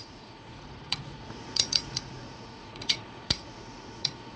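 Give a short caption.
Two Beyblade spinning tops clashing as they spin in a plastic tub stadium: irregular sharp clacks and clinks.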